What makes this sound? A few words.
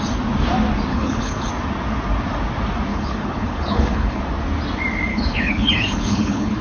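bird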